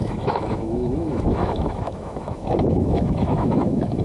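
Wind buffeting the camera's microphone, a steady low rumble.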